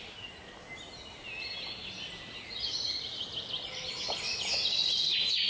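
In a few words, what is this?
bird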